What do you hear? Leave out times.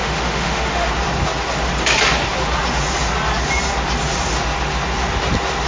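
Diesel engine of a stationary railway catenary maintenance car idling steadily.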